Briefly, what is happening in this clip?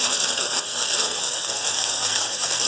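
Plastic kite winder spinning on bearings made of airsoft BBs, the BBs rattling in a fast, continuous ticking whir. The bearing is worn in after lots of use and runs smoothly.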